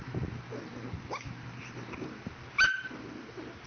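A small dog, being brushed, gives a faint rising whine and then one short, sharp yelp about three quarters of the way through, over rustling from fur and handling.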